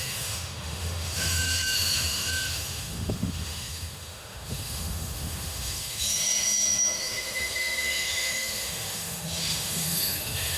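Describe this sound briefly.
CSX freight train of autorack cars rolling past: a steady low rumble of steel wheels on rail, with high-pitched wheel squeal coming and going throughout.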